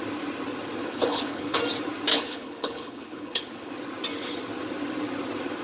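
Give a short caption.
A metal spatula scraping and clinking against a wok and a plate as a stir-fry of tempe, chicken gizzards and long beans is served out, a dozen or so sharp clinks at irregular moments. A steady hiss runs underneath.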